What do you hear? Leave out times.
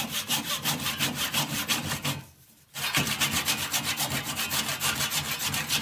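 Hand saw cutting through wood in rapid, even strokes.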